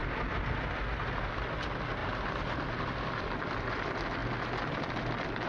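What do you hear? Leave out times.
Ryko SoftGloss XS 2 automatic car wash heard from inside the vehicle's cabin: water spraying and spinning cloth brushes scrubbing against the windows and body, a steady rushing noise.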